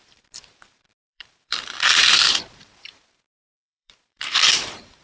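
Crunching of a crisp prawn cracker being bitten and chewed: a longer crunch about one and a half seconds in and a shorter one near the end.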